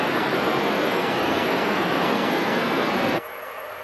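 Loud hiss of FM radio static from a handheld radio receiving the ISS voice-repeater downlink. It starts and stops abruptly, as the open squelch on a noisy pass does. About three and a half seconds in it drops to a quieter, noisy signal.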